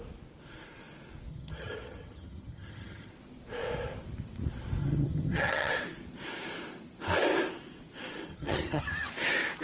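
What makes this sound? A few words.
breathing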